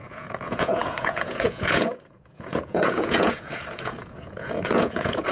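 Toy packaging crackling and snapping as it is pulled apart by hand to free a fingerboard piece, in several bursts with a brief pause about two seconds in.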